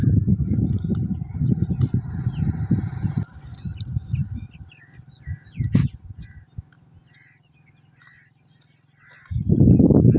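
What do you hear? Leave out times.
Small birds chirping repeatedly in the background.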